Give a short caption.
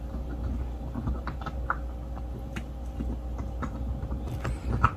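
Small curly-coated white dog chewing and eating on a bed.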